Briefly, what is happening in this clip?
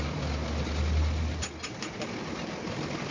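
Hand hammer striking the metal cover of a differential case, a quick irregular run of ringing metallic blows tapping the cover down onto the case.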